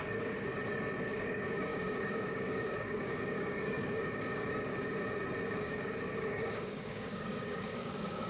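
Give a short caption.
1949 Bolinder-Munktell BM20 tractor engine running steadily at idle, heard close to the engine bay.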